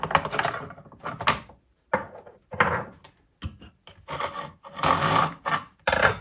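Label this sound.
hammer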